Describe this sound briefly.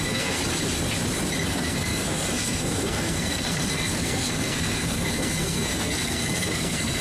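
Steady running din heard from inside the cab of 2-8-0 steam locomotive No. 630 under way, with a faint steady high tone over it.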